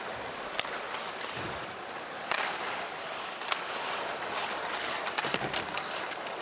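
Ice hockey play sounds: skates scraping on the ice and sharp clacks of sticks and puck over steady arena crowd noise. A cluster of clacks and knocks comes about five seconds in.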